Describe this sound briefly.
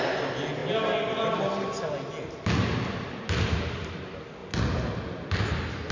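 A basketball bouncing again and again on a hardwood court, each bounce echoing in a large gym, with voices talking over it.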